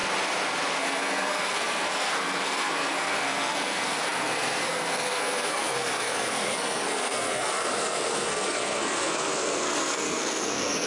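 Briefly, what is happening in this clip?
Audi S4 running on a chassis dynamometer.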